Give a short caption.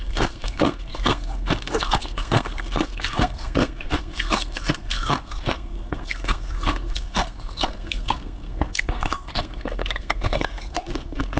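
Hard, clear ice cubes being bitten and chewed close to the microphone: a dense, irregular run of sharp cracking crunches with no real pause.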